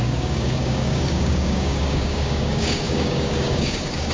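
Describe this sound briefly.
Scania N94UD OmniCity double-decker bus heard from inside the saloon while driving: a loud low engine drone with the ZF automatic gearbox whining above it, the whine sliding up and down in pitch as the bus speeds up, changes gear and slows. Short rattles from the body now and then.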